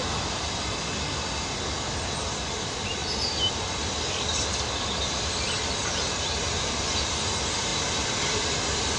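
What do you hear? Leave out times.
Steam locomotive approaching, its working sound growing steadily louder.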